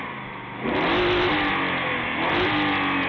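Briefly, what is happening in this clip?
BMW E39 540i's 4.4-litre V8 being revved: about four quick blips of the throttle.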